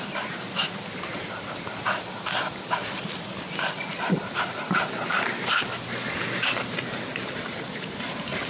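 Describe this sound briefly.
Two Staffy dogs tugging at a rope toy: quiet panting with many short scuffling and rustling sounds.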